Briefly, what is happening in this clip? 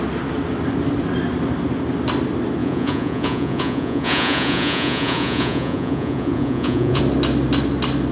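Metal-on-metal work at a truck's rear wheel hub and brake assembly.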